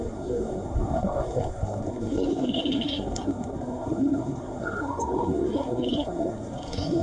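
Doves cooing, low and repeated, with a few short higher bird chirps about two seconds in and near the end.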